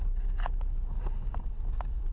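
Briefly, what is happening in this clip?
Car driving slowly along a dirt track, heard from inside the cabin: a steady low engine and road rumble, with scattered sharp clicks and knocks at irregular moments.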